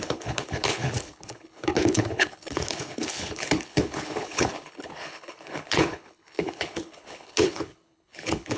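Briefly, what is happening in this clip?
Packing tape being torn and peeled off a cardboard box, with crinkling and scraping of the cardboard as the flaps are worked open, in irregular stops and starts.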